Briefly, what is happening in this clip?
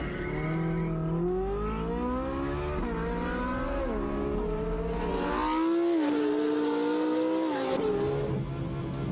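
2023 Chevrolet Corvette Z06's flat-plane-crank V8, heard inside the cabin, accelerating flat out through the gears. The pitch climbs and drops at each of seven or eight quick upshifts.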